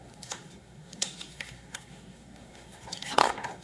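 A page of a picture book being turned and pressed flat by hand: a few light paper ticks, then a louder paper swish about three and a half seconds in.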